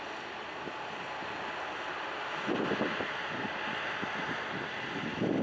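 Corn-harvest machinery running steadily, with louder rough bursts about three seconds in and again near the end.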